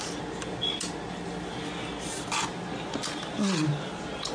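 A person eating hot food, with faint clicks and rustles of handling. There is a breathy puff a little past halfway, then a louder breathy exhale that ends in a short sigh falling in pitch.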